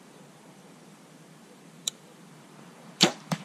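A compound bow being shot: a brief faint tick about two seconds in, then the loud sharp crack of the string releasing the arrow near the end, followed about a third of a second later by a second, shorter crack.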